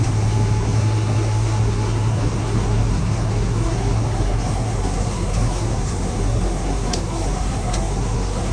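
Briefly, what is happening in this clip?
Inside the cab of a large vehicle cruising on the highway: a steady low engine hum under constant road and wind noise.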